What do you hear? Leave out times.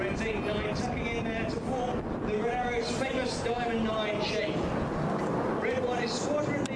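Red Arrows' BAE Hawk T1 jets, nine in formation, passing over.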